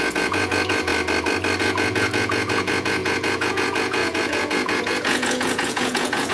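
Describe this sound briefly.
DeLonghi Dedica EC685 espresso machine's vibratory pump buzzing steadily as it drives descaling solution out through the steam/hot-water wand.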